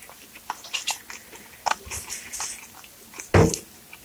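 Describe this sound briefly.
Guinea pigs gnawing at a hanging dried-herb treat.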